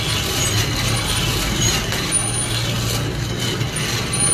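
Hand-cranked wire-mesh drum coffee roaster turning: beans tumbling and rattling in the metal drum, with the crank mechanism clicking over a steady hiss. A few sharp clicks stand out near the end of first crack, which is tailing off.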